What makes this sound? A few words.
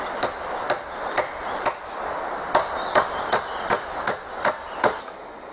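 wood striking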